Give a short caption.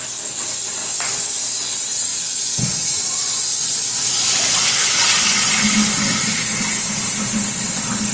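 Kitchen tap running hot and cold water into a sink full of turkey wings, with a few light knocks from the meat and sink.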